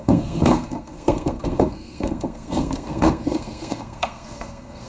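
A hand screwdriver working on a metal VESA wall-mount plate: a run of irregular knocks and clicks.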